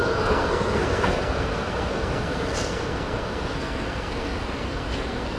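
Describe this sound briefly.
City street ambience with a steady low traffic rumble.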